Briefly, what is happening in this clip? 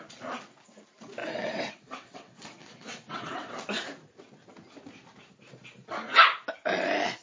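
Yorkshire terrier cross bichon frise puppy barking and growling in an excited frenzy.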